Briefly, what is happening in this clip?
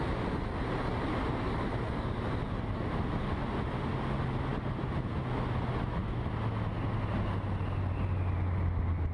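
Car at high speed heard from inside the cabin: loud, steady wind and road rush over the engine after a hard acceleration.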